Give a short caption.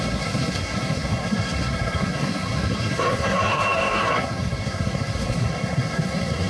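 Miniature railway diesel locomotive running steadily under way, its engine a constant low drone with a thin steady whine, and a few light clicks along the track.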